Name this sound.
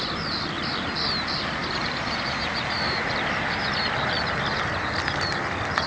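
bird, car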